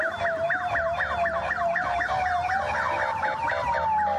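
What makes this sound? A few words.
siren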